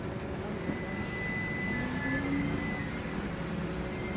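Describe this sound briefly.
Cabin noise of a Trolza-5265.00 Megapolis trolleybus riding: a steady rumble with the electric traction drive's whine gliding up and down, and a thin high steady whistle over it.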